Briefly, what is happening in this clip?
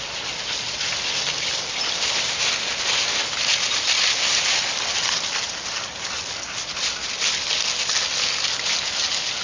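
Dry fallen leaves crunching and rustling under running dogs' paws: an irregular crackling hiss.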